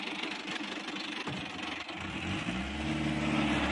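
Ace DI-450 tractor's 45 HP diesel engine running, then revving up about two seconds in and settling at a higher, louder steady speed.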